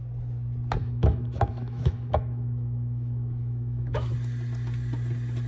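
A steady low hum with a few sharp knocks and clicks in the first couple of seconds.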